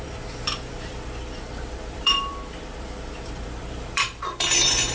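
Light hard clinks of metal or glass: several separate taps, the loudest about two seconds in ringing briefly, then a quick rattle of ringing clinks near the end.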